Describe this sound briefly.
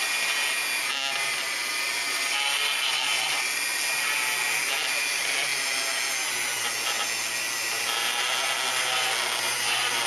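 Dremel 400 rotary tool running with a fine drill bit, cutting a window hole in a styrene model hull through a photo-etched template. Its steady high whine wavers in pitch as the bit is worked back and forth.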